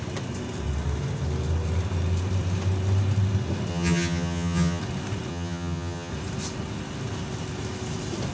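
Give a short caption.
A ZiU-682G trolleybus heard from inside while it rides, with steady running noise, a steady whine, and rattles and knocks.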